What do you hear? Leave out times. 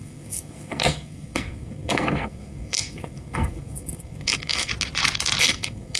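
Small plastic miniature kitchen pieces clicking and tapping as they are set down and handled one at a time.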